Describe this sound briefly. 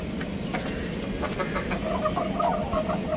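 Young roosters clucking and calling on and off.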